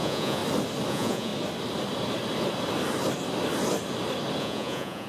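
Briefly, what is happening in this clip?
Shinkansen high-speed train passing close by at speed: a loud rush of wheels on rail and air, with brief swishes as the cars go past.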